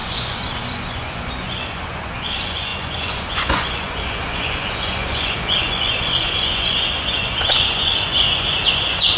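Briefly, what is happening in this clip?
Forest ambience of insects and birds.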